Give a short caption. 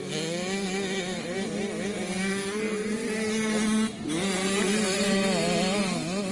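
Several 65cc two-stroke youth motocross bikes revving up and down as they race, their engines overlapping.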